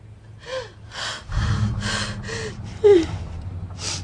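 A woman sobbing: a run of about five gasping, shaky breaths, some breaking into short falling cries. A low steady drone comes in underneath about one and a half seconds in.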